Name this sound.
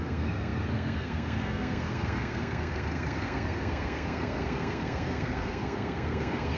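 bus engine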